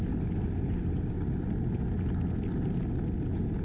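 Outboard motor of a small inflatable boat running steadily at speed as the boat planes, a loud, even rumble.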